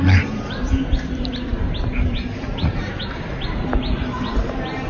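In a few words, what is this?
bird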